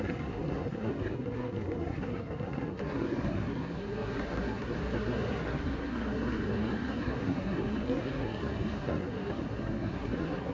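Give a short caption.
Suzuki V-Strom 650 motorcycle under way, its 645 cc V-twin engine running under steady wind rush on the rider's microphone.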